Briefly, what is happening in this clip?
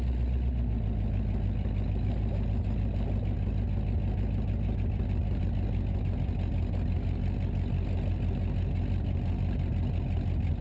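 Rat rod's engine running at low speed, heard loud from inside the cab as the car rolls along.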